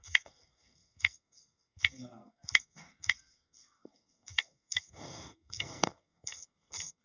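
Irregular taps and clicks on a phone touchscreen while text is typed on its on-screen keyboard, a few of them with a short scuffing tail.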